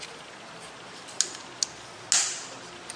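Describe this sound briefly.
Sharp metallic clicks from the brass snap hook and ring of a leather key lanyard as it is handled.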